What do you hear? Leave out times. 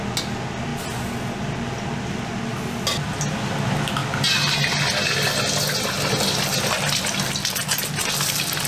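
Wok cooking over a gas burner. First there is a steady burner noise as liquid is poured into the hot wok.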